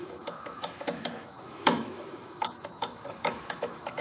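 Light metallic clicks and taps of a hit-and-miss engine's connecting-rod cap and its fasteners being worked by hand, with one sharper click about two seconds in.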